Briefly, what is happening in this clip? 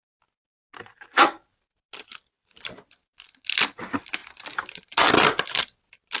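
A white trading-card pack wrapper being torn open and crinkled by hand, in short irregular rips and rustles.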